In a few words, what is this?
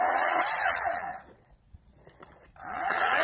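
chainsaw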